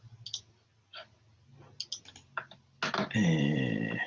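Scattered computer mouse and keyboard clicks over a faint low hum. About three seconds in, a much louder sound with a sliding pitch lasts about a second.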